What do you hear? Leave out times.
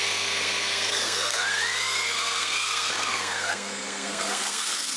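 Bosch Series 2 bagged canister vacuum cleaner running with its turbo brush floor head pushed over a carpet, sucking up spilled debris.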